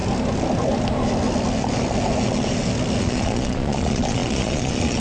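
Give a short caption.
Small outboard motor running steadily at low trolling speed, a constant even hum.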